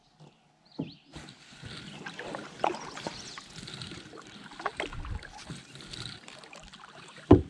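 Canoe paddling: water splashing and dripping off the paddle blade through the strokes, with several sharp knocks of the wooden paddle against the canoe, the loudest a couple of seconds before the end.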